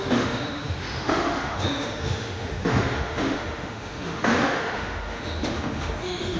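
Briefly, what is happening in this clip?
Squash balls being struck with rackets and smacking against the court walls.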